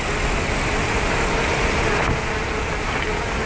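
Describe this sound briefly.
Eagle calling: a quick run of about eight short, sharp yelps.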